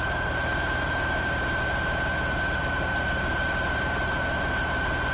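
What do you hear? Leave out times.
2019 Detroit DD13 inline-six diesel engine, just started, settling into a steady idle.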